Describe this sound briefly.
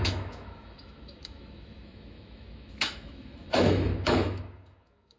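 Gunshots echoing in an indoor shooting range, each with a long ring-out.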